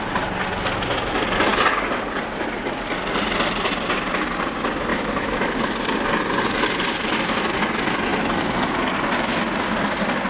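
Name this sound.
steam train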